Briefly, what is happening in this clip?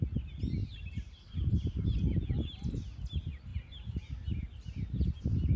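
Many small birds chirping and twittering at once.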